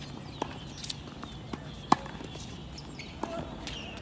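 Tennis rally on a hard court: sharp pops of a tennis ball struck by rackets and bouncing on the court, about five in all, the loudest about halfway through.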